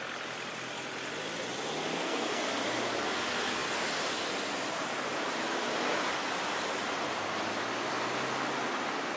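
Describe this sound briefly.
Liebherr R 936 Litronic hydraulic crawler excavator working, its diesel engine and hydraulics running steadily.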